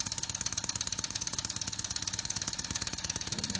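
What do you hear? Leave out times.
Scratch-built model horizontal steam engine running fast.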